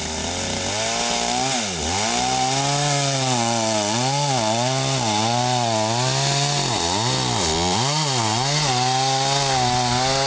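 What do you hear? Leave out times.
Two-stroke chainsaw cutting through a thick log, its engine pitch wavering as the chain works in the wood.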